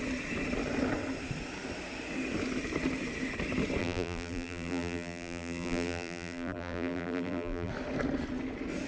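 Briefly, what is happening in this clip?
Intense Primer mountain bike ridden at speed down dirt singletrack: tyres rolling and scraping over packed dirt, the bike rattling over bumps, with wind rushing over the camera microphone.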